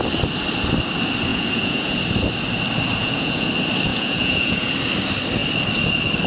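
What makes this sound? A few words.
jet engine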